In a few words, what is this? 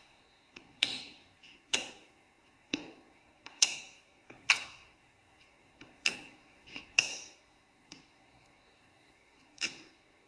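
slime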